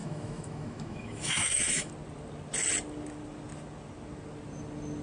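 Two hisses of an aerosol cleaner sprayed through a straw into the carburetor passages of a Honda GCV160 engine, the first about half a second long, the second shorter about a second later.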